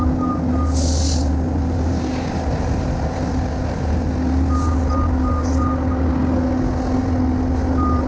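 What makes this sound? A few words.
construction machine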